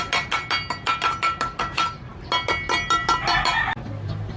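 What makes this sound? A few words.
tapping metal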